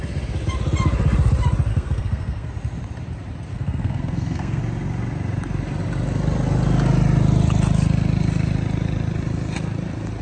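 Motor vehicles passing by with a low engine rumble. The first is loudest about a second in; the second swells more slowly, peaks around six and a half to seven and a half seconds in, and fades.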